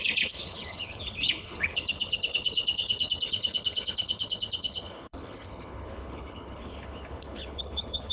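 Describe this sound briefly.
Common nightingale singing: a run of varied phrases of rapid repeated notes and rattling trills.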